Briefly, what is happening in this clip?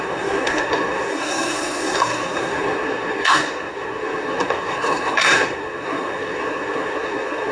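Whole spice seeds tipped from a china plate into a dry nonstick frying pan.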